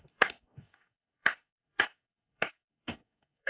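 Five sharp hand claps, spaced unevenly about half a second to a second apart, amid laughter.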